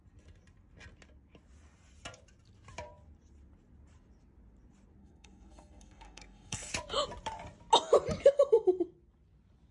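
Light taps and clinks of empty aluminium drink cans as a cat nudges them over. About six and a half seconds in there is a louder noisy burst, and a second later a short run of voice-like sounds falling in pitch.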